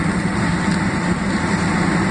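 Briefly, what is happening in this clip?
Cabin noise inside a Boeing 767-300ER on the ground with its General Electric CF6-80C2B6 engines at idle thrust: a steady rumble and hiss with a low hum underneath.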